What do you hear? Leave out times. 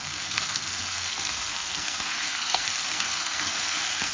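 Small potato pieces frying in hot oil in a pan.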